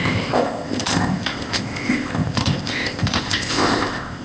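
Irregular light clicks and taps from a laptop being handled as a memory card is pushed into its side card slot.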